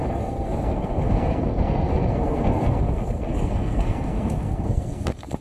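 Wind buffeting the microphone of a camera on a paraglider riser during the low, fast landing approach. It eases off near the end, followed by a few sharp knocks as the pilot touches down.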